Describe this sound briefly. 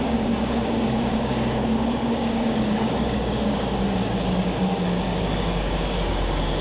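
Kioti RX7320 tractor's diesel engine running as the tractor is driven.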